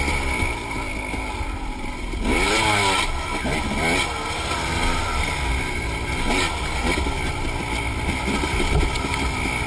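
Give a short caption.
KTM enduro dirt bike engine riding a rough trail, its revs climbing and dropping repeatedly as the throttle is opened and closed.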